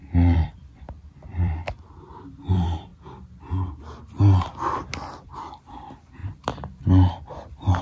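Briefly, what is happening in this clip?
A person making hippo noises with their mouth to act out two hippos fighting.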